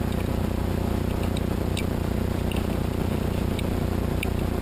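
A few faint, sharp clicks from a pistol and its magazine being handled, spread over the last few seconds with the sharpest near the end, over a steady low background noise.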